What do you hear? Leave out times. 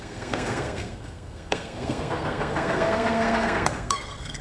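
Kitchen knife slicing a tomato on a wooden cutting board: scattered sharp knocks of the blade meeting the board.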